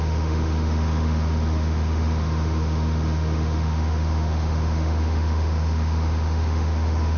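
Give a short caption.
Steady drone of a single-engine light aircraft's piston engine and propeller, heard from inside the cockpit while climbing after takeoff. It is a constant low hum with several steady overtones, unbroken throughout.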